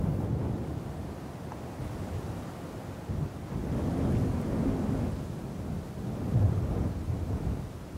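A deep rolling rumble that starts suddenly, swells and eases in slow waves, and is loudest a little before six and a half seconds in.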